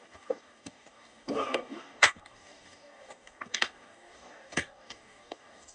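Scattered faint clicks and taps, with a short rustling noise about one and a half seconds in and the sharpest click just after two seconds.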